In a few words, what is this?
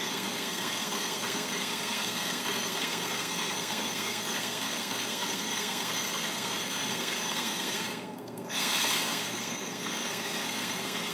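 lathe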